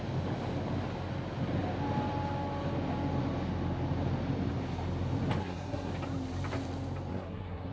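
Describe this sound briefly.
JCB 3DX backhoe loader's diesel engine running steadily under load as the backhoe bucket digs into and lifts a pile of crushed stone.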